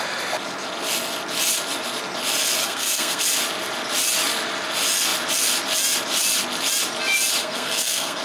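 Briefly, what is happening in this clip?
Small hobby servo motor whirring in many short spurts as its horn swings back and forth, following the tilt of an MPU6050 gyro and accelerometer board under Arduino control.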